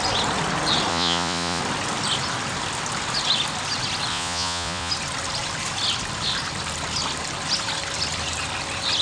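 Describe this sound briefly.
Small bird-bath waterfall trickling steadily over stones.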